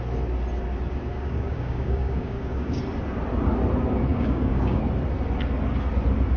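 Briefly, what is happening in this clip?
Steady low rumble of city street traffic noise.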